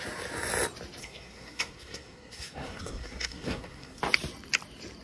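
Chewing and biting into food close to the microphone, with scattered small sharp clicks and taps.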